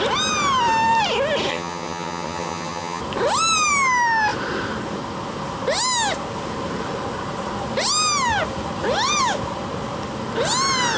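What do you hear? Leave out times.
Very young tabby kitten mewing over and over.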